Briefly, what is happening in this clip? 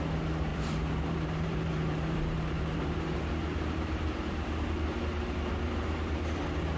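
Escalator running, a steady mechanical hum and drone whose pitched tones drop out briefly a few times.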